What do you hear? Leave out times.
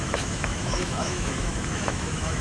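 Steady outdoor background noise with a low rumble, faint distant voices and a few light clicks.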